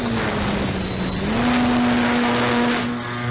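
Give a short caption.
Parkzone S.E.5a RC model plane's electric motor and propeller heard from on board.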